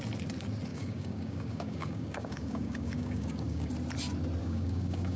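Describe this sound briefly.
Soft crunching and scattered small clicks of fingers and a paintbrush working loose potting soil around a bonsai's roots, over a low steady hum.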